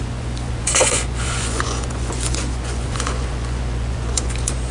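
Handling noise from a hand moving the notebook paper: a handful of light clicks and soft rustles, the loudest rustle about a second in, over a steady low electrical hum.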